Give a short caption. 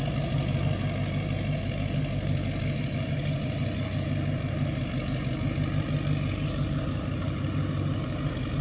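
Offshore racing powerboat's inboard engines running at low speed, a steady deep rumble that holds the same pitch throughout without revving.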